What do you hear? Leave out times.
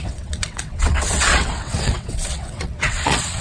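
Pages of a coloring book being turned by hand.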